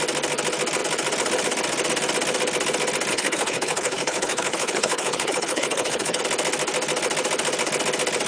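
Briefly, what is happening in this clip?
Vintage electric sewing machine running at speed, its needle stitching through thick cotton webbing, in a rapid, steady mechanical chatter.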